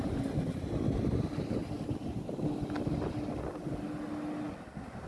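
Garbage truck driving away, its engine running with a steady hum that fades and stops about four and a half seconds in. Wind buffets the microphone, and a car passes close by.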